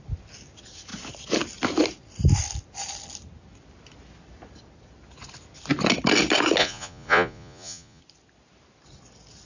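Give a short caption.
Small plastic slime toppings (beads, sequins, glitter) rattling and clicking as they are handled and dropped into a glass tray of slime, in four short bursts of sharp clicks.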